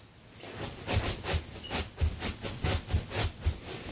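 Feet in socks stamping and landing on a carpeted floor during energetic dancing: a quick, uneven run of about a dozen soft thuds, starting about a second in.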